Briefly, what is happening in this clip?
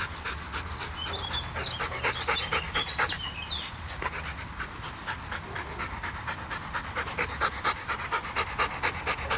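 Dog panting fast and steadily, close by.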